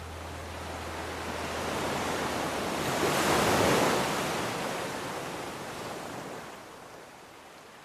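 A rushing, surf-like noise that swells to a peak about three and a half seconds in and then slowly fades away.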